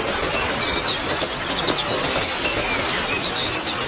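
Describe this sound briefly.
Steady rain hiss with birds chirping over it.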